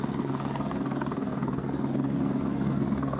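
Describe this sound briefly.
Airbus H125 (AS350 B2 Ecureuil) helicopter hovering just above the ground: its single Arriel turboshaft gives a steady high whine over the rapid, even beat of the rotors and a steady low hum.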